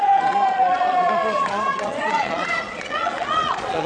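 Several people shouting over one another at a kickboxing bout: spectators and corner coaches calling out to the fighters. One long drawn-out shout, slowly falling in pitch, starts just after the beginning.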